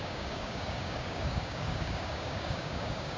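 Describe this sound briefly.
Waves washing in steadily onto a stony shore, with wind rumbling on the microphone.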